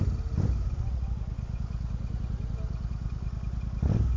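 Royal Enfield Continental GT 650's parallel-twin engine idling steadily. There are two brief louder bursts in the first second, and a rise in loudness about four seconds in.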